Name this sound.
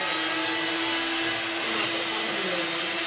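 hand mixer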